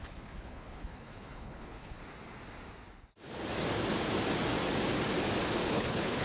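Wind rumbling on the microphone. After a sudden cut a little over two and a half seconds in, a fast mountain stream rushes loudly over boulders, a steady white-water roar.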